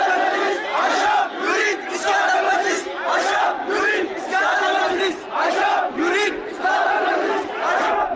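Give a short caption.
A large crowd of protesters shouting together, loud and continuous.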